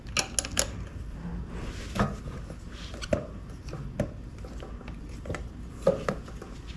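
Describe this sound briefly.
Scattered light clicks and scrapes of hand tools and small metal parts being worked at a small ATV carburetor and its throttle cable.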